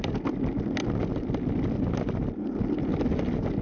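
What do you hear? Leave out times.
Mountain bike ridden fast over a rough, muddy dirt trail, heard from a camera mounted on the bike: a steady rush of wind on the microphone and tyre rumble, with frequent knocks and rattles as the bike hits bumps.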